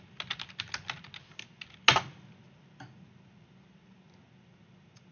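Typing on a computer keyboard: a quick run of keystrokes for about two seconds, ending in one louder keystroke, then a few faint separate clicks.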